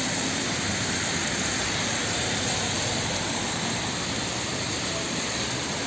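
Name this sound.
car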